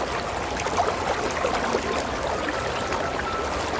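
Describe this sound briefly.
A fast-flowing river, swollen with monsoon rain, rushing steadily.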